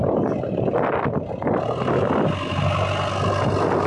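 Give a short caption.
JCB 3DX backhoe loader's diesel engine running under load as the loader arm lifts a full bucket of mud, the level swelling and easing unevenly.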